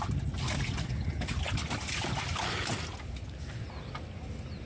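Wet nylon gill net being hauled in over the side of a wooden boat, water dripping and splashing off it. Quick slaps and rustles come through the first three seconds, then it settles to quieter trickling.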